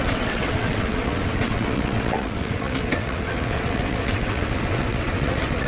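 Isuzu 10PD V10 diesel engine of a grapple truck idling with a steady low rumble, with a couple of light clicks a little over two and three seconds in.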